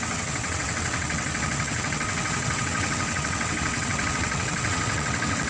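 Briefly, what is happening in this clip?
Steeltrac 18 tractor engine running steadily, driving a thresher through its PTO shaft.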